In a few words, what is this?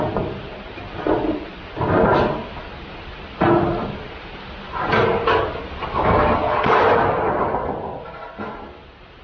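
tin snips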